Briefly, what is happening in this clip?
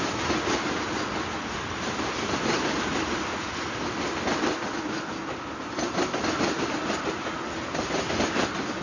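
Freight train of tank cars rolling past at close range.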